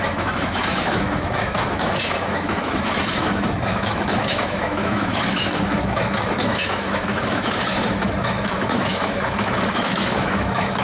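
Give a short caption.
Waite and Savile die stamping press running, a continuous clatter of sharp mechanical clicks from its moving arms and linkages.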